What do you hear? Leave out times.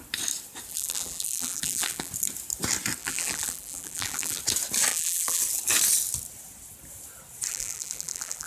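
Slime packed with tiny beads being squeezed and kneaded by hand in a plastic tub.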